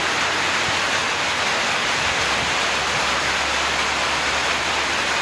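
Steady, even hiss of rain falling outdoors, with no distinct drops or other sounds standing out.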